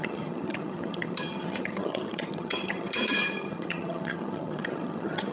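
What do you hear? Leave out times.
A young girl chewing a mouthful of teriyaki chicken: small wet smacks and clicks.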